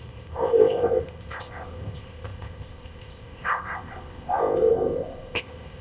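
Two short animal calls, about four seconds apart, over a quiet background with thin, high bird chirps.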